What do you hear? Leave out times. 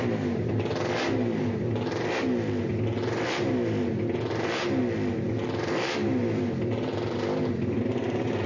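Honda GTR race bike's single-cylinder engine idling steadily.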